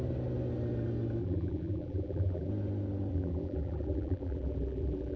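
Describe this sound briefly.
Straight-piped sport bike engine running steadily at low revs.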